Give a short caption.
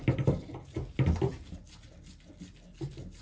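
Hands handling tools and plumbing parts in a small tiled bathroom.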